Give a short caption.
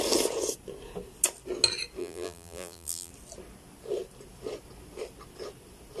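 A person chewing a mouthful of cereal from a bowl of milk, close to the microphone.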